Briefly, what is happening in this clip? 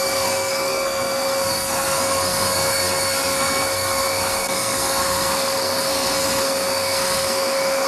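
Jobsite table saw running with a steady whine while its blade cuts into an MDF board that is lowered onto it in plunge cuts and fed forward in short climb cuts to pencil stop lines.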